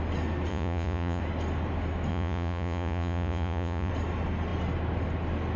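Steady road noise of a moving car heard from inside the cabin: a low drone with tyre hiss, and faint light ticking about three times a second for the first few seconds.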